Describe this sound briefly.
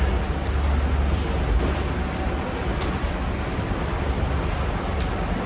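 A steady, unbroken high-pitched insect trill, like a cricket's, with a few faint knocks.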